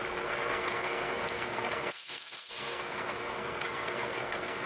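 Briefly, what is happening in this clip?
Vertical knee mill running.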